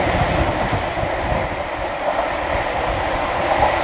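Tobu 634-series "SkyTree Train" electric train pulling away through a tunnel: a steady rumble of wheels on rail, echoing off the tunnel walls.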